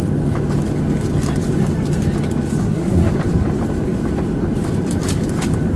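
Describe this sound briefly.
Inside the cabin of a Boeing 737-700 taxiing after landing: the CFM56-7B engines run at idle as a steady low hum with a held tone, with faint clicks and rattles now and then.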